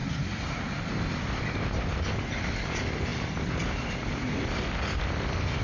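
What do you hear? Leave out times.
Loaded container wagons of a freight train rolling past on the track: a steady rumble of wheels on rails, with a few faint clicks.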